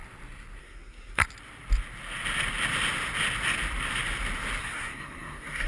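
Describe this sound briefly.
Snowboard sliding and carving on packed snow: a steady scraping hiss, with wind buffeting the microphone.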